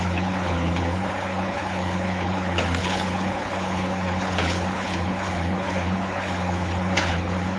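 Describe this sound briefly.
Tigercat H822C tracked harvester's diesel engine and hydraulics running steadily under load while its Log Max 7000XT head works a white pine log.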